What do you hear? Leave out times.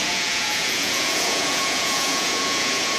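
StrojCAD D9 double-blade circular sawmill running, its two saw blades giving a loud, steady whine with several high tones.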